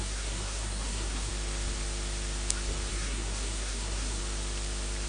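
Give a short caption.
Steady electrical mains hum with a background hiss.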